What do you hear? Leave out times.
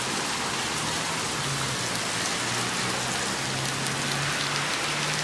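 Heavy rain pouring onto a concrete driveway and wet street, a steady hiss.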